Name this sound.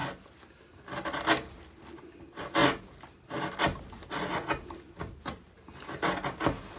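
wood carving gouge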